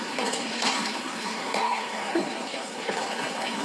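Banana appam batter deep-frying in hot oil: a steady bubbling sizzle with crackle. Two sharp taps stand out about a second apart, the second one ringing briefly.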